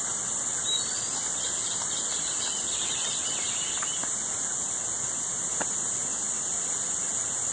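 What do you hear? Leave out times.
Steady, high-pitched insect chorus, crickets or similar, droning without a break.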